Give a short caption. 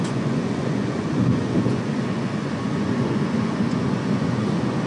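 Steady road and engine noise of a car driving at highway speed, heard from inside the cabin.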